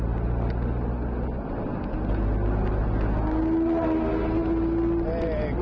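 Cabin noise of a moving 4WD: a steady, loud, low rumble of engine and road noise. A steady tone is held for about two seconds in the middle.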